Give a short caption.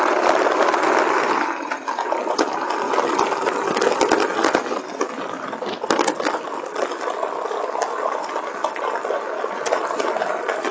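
Motorcycle engine running during a ride, with a fast, rattling mechanical beat.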